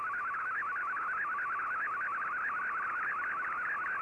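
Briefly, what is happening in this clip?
MFSK color-picture transmission from the Shortwave Radiogram broadcast, heard through a shortwave receiver in AM: a fast-warbling tone that wanders up and down in pitch as each line of the image is sent, over background hiss.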